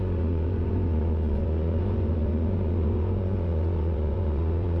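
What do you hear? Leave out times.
Polaris RZR Pro XP side-by-side's engine running under way, loud and steady, with a strong low hum. Its pitch rises and falls gently as the throttle changes.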